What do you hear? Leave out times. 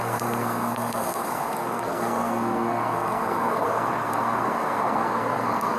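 Hands digging and sifting through loose potting soil mixed with vermiculite, a soft gritty rustle with a few sharp ticks as the mix trickles and falls. Under it runs a steady low hum.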